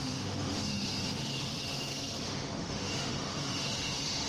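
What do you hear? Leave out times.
Philicam FLDM1224 ATC CNC router at work, its spindle whining at one steady pitch over a constant rush of cutting noise. Higher whining tones start and stop in stretches as the machine moves.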